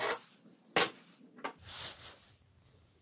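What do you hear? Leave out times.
Short lengths of steel rebar and a steel ruler being handled on a workbench.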